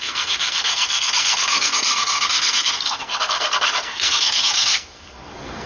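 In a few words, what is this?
hand tool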